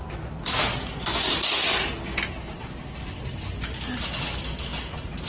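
Metal shopping cart clattering and clanking as it is pulled out of a row of nested carts, with the loudest clank about one and a half seconds in, then rolling along with a lighter rattle.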